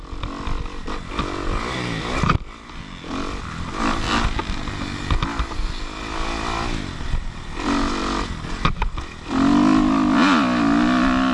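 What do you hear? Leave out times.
Kawasaki KX250F four-stroke motocross bike engine heard from on the bike, revving up and falling off again and again as the rider works the throttle around the track. Wind noise and rattling run underneath.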